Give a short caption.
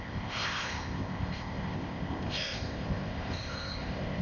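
Freight train passing.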